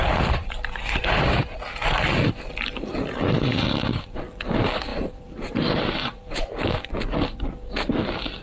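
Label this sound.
ice chewing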